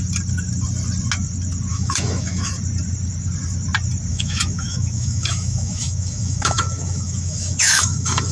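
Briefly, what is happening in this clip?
Scattered light clicks and knocks of camping gear being handled and set down on a small folding table, over a steady low background noise.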